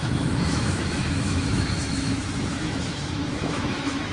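Double-stack container well cars of an intermodal freight train rolling past: a steady rumble of steel wheels on rail with faint clicks.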